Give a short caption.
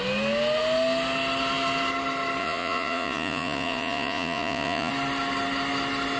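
Countertop electric blender motor starting up.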